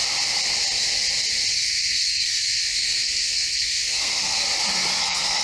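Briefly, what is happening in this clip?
Cicadas singing in chorus: a steady, high-pitched drone.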